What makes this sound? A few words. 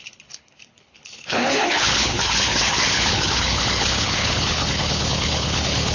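tractor engine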